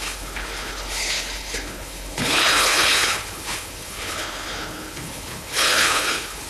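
A man's forceful breaths out, two loud blows about three seconds apart, one with each chin-up, with quieter breathing between.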